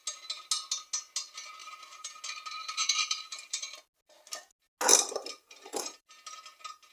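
Socket ratchet cranking the nut on the threaded rod of a home-made cylinder-liner puller: rapid ratchet clicking over a thin steady squeal, two heavy metallic clunks about four and a half and five and a half seconds in, then lighter, sparser clicking.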